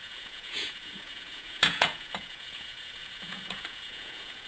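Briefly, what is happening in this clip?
Metal parts and hand tools clinking and clattering as a snowblower's recoil starter housing and pulley are handled.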